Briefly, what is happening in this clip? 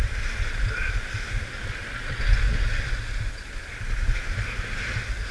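Wind buffeting the microphone over a steady hiss of sliding down a groomed ski slope.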